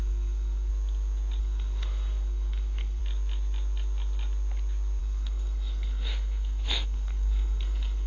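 Steady low electrical hum on the recording, with faint, scattered computer mouse clicks as parts are picked on screen; one sharper click comes about six and a half seconds in.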